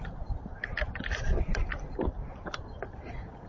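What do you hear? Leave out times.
Bicycles being ridden on a paved street.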